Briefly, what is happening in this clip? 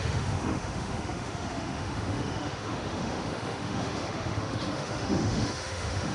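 Steady road-traffic noise heard from a moving vehicle on a busy town street: engine and tyre rumble, with motorbikes and other vehicles around.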